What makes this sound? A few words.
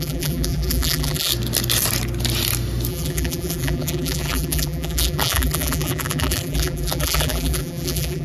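foil wrapper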